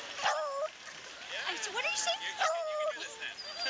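Beagle barking: two short, loud barks about two seconds apart.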